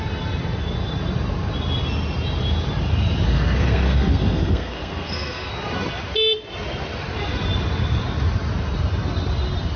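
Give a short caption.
Road traffic noise with a low rumble of engines and wind on the microphone from a moving two-wheeler.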